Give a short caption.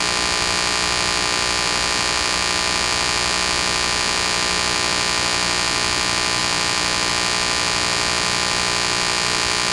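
Steady electrical hum with hiss, unchanging throughout, with no game or crowd sound in it.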